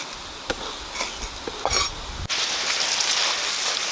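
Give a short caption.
Grubs sizzling as they fry in oil in a wok and are stirred with a wooden spatula, an even hiss with small scattered pops.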